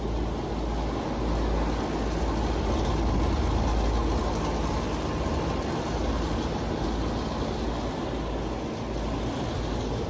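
York rooftop air-conditioning unit running in two-stage cooling, its compressors and condenser fan giving a steady, loud mechanical hum with a heavy low rumble.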